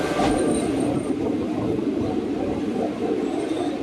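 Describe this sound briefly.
Passenger train running at speed through a tunnel, heard from an open carriage doorway: a loud, steady rumble of wheels and carriage.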